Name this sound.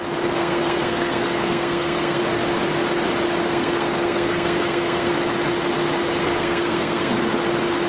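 factory machinery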